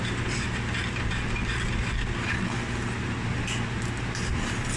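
Metal spoon scraping and clinking against a stainless-steel saucepan while stirring, in scattered short scrapes and clicks, over a steady low hum.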